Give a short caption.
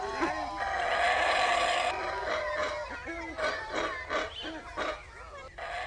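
Howler monkeys howling, long wavering calls, while a man howls back through cupped hands.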